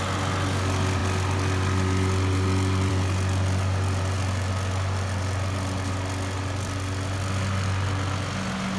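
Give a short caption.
Gas-powered walk-behind lawn mower engine running steadily while cutting grass.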